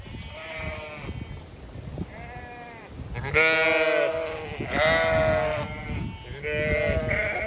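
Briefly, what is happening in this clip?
A flock of Zwartbles sheep bleating again and again.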